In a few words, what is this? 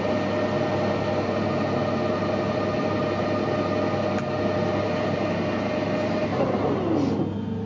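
metal lathe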